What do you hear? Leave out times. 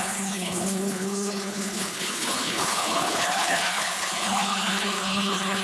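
Motocross bike engines buzzing at high revs, their pitch rising and falling quickly as the riders work the throttle.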